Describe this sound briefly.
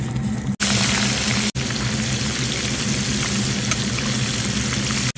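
Fish frying in a pot of hot oil.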